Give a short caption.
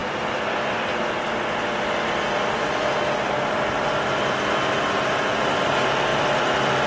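A motor vehicle's engine running steadily.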